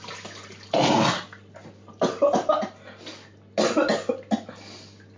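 A man coughing hard after a spoonful of dry cinnamon powder: one loud cough about half a second in, then several shorter coughs, over a tap running into a sink.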